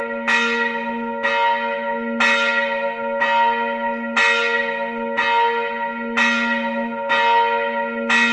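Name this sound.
church bell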